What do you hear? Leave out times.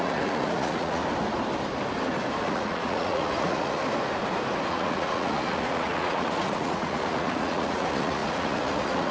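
Freight cars of a CSX mixed freight train, including flatcars loaded with big pipes, rolling past at speed: a steady, loud rumble and clatter of steel wheels on the rails.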